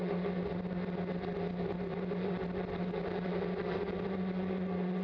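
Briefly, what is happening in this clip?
Multirotor's brushless motors and propellers humming steadily, picked up by a camera mounted on the craft itself: one strong, even drone with its overtones and almost no change in pitch.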